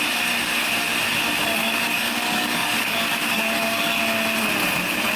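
Braun countertop blender running steadily at speed, churning bread pieces with eggs and milk into a thick batter.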